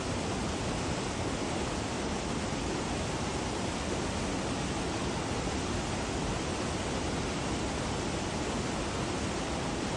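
Small waterfall pouring over a rock ledge: a steady rush of falling water, heard close up.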